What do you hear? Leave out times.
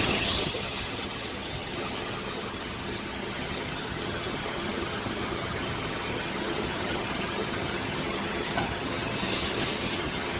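Gas cutting torch cutting through a bus's sheet-metal fender.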